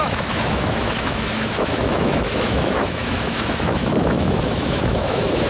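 Motorboat running at speed: wind buffets the microphone and water rushes past the hull, with a few sharp knocks in the middle of the stretch.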